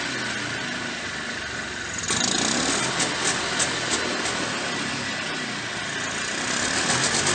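Polaris Trail Boss 250's single-cylinder two-stroke engine running. About two seconds in, the revs jump sharply, then sink back slowly, taking a while to idle down. The owner takes this slow return to idle for an air leak past bad crankcase seals.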